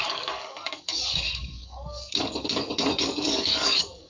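Rattling and scraping from a metal cooking pot of rice, water and whole spices, in uneven bursts of a second or two with short gaps between.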